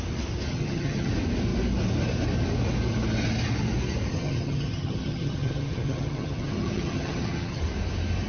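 Freight train passing at close range: a steady, heavy low rumble of the train rolling by.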